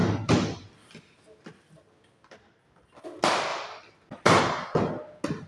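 White plastic cable-trunking cover being pressed and snapped onto its base by hand: a series of sharp plastic knocks and clicks. The loudest come about three and four seconds in.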